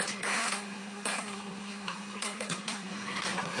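Scattered light clicks and rattles of a disassembled HP Pavilion DV4 laptop's metal and plastic parts being handled, over a steady low hum.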